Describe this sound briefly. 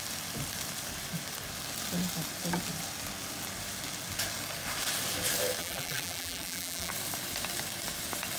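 Chicken and sliced onion sizzling in a hot wok as they are stir-fried with a wooden spatula.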